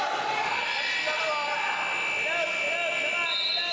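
Voices calling out in a large gym hall, with a steady high-pitched tone held from about half a second in.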